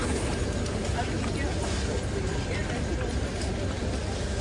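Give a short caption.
Coach bus idling with a steady low rumble, under indistinct talking of people.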